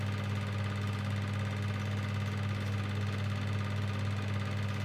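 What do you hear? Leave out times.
Cine film projector running: a steady low motor hum that does not change.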